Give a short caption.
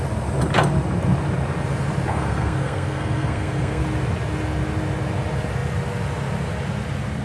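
Kobelco excavator's diesel engine running steadily.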